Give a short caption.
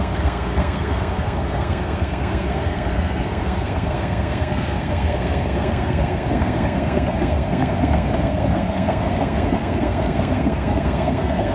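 Freight train's tank cars and boxcars rolling past, a steady, unbroken noise of steel wheels on the rails.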